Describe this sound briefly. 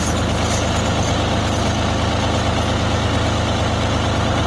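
Al-Ghazi farm tractor's diesel engine working hard to pull a trolley heavily loaded with sugarcane.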